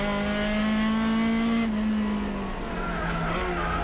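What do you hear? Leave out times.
Toyota AE86 Trueno's engine heard from inside the cabin, revving hard and climbing in pitch again and again, dropping back each time as the driver shifts or lifts for a bend.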